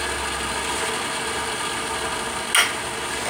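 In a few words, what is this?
gas stove actuator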